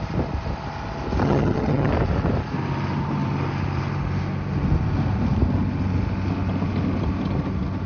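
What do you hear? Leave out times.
A vehicle engine running steadily.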